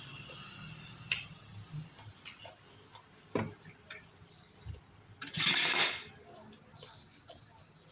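Tableware being handled: scattered small clicks and taps of utensils and plates, then one loud, brief clatter about five and a half seconds in as a knife is picked up from the plates.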